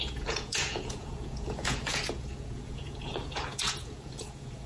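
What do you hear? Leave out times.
Close-up chewing of animal-style fries (fries under melted cheese, spread and grilled onions), with wet mouth sounds and scattered short clicks over a steady low background hum.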